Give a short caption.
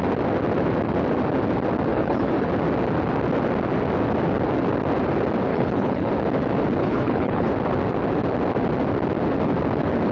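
Steady, loud rush of wind over the microphone mixed with the drone of an aircraft's engine in flight, unchanging throughout.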